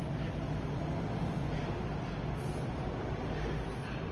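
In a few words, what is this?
subway train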